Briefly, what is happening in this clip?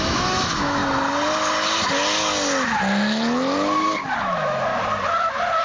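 Drift car's engine revving hard, its pitch rising and falling again and again as the throttle is worked through the slide, over the continuous hiss of rear tyres spinning and skidding sideways on asphalt.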